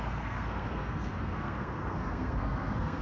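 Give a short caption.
Road traffic: cars and pickup trucks driving past, engine hum and tyre noise swelling and fading as each goes by.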